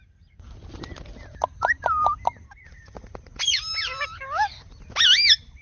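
Ringneck parakeets calling: a run of short chirps and clicks with a wavering whistle, then a burst of shrill screeches, the loudest a wavering squawk near the end.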